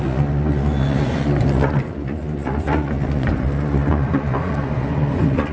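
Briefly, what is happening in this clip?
Kato HD 512E excavator's diesel engine running steadily under hydraulic load, heard from inside the cab as the bucket dumps wet mud and swings back.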